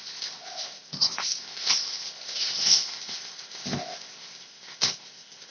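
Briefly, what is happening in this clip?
Plastic mailer and paper packaging crinkling and rustling as a parcel is cut open with scissors and torn apart, in irregular bursts with sharp crackles.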